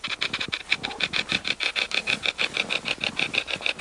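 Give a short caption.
A hacked radio used as a spirit box, sweeping through stations.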